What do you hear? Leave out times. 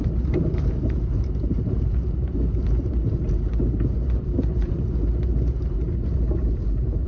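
Car driving along a city road: a steady low rumble of engine and road noise, with scattered light knocks.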